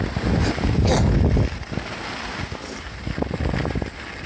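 Wind rushing over the phone's microphone and skis sliding over groomed snow during a downhill run. Loudest for the first second and a half, then a steadier, softer rush.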